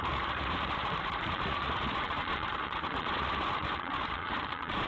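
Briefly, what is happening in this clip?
Continuous loud rattle and rumble of a Specialized S-Works hardtail mountain bike running fast down a rocky trail, mixed with wind rushing over the camera microphone.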